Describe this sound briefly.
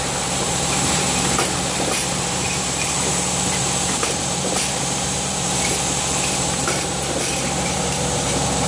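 Automatic cap-assembly machine running: a steady mechanical hum with a constant high hiss and fast, irregular clicking and clattering from its pneumatic cylinders and rotary indexing table as the caps are assembled.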